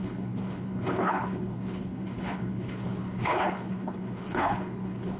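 Potato salad being stirred with a metal utensil in a plastic bowl as mayonnaise is mixed in: a handful of wet, scraping strokes, with a quick cluster of clicks of the utensil against the bowl near the end. A steady low hum runs underneath.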